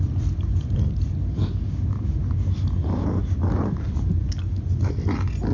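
A French bulldog and a puppy play-fighting: short, irregular growls and mouthing sounds as they nip at each other, over a steady low hum.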